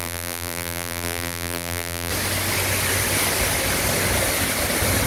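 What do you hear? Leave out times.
Seaside wind buffeting the microphone over the wash of surf, with a steady low rumble underneath that builds slowly.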